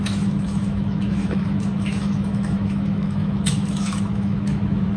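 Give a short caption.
Chewing of fried chicken.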